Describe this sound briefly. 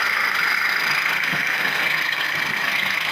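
Model locomotive sound decoder playing a recording of a class 37's English Electric 12CSVT diesel engine running under load, heard through the model's small speaker. The engine note is steady.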